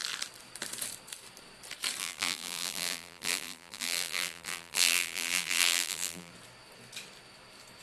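Hands working at the clear plastic wrap and packing tape on a cardboard appliance box: irregular crinkling and scraping rustles, loudest a little past halfway, dying away about six and a half seconds in.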